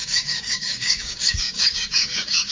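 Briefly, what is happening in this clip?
Steel knife blade scraped back and forth on a whetstone in quick, even strokes, sharpening the edge of a blade freshly hardened by quenching in salt water.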